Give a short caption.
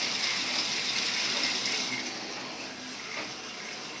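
Several small K'NEX electric motors whirring as they drive plastic gear trains and differentials, a steady mechanical whir with a faint regular ticking of gear teeth.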